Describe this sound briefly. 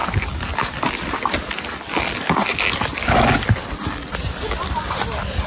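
Haflinger horses' hooves clip-clopping on paved ground as several horses walk along, with voices in the background. A low steady hum comes and goes.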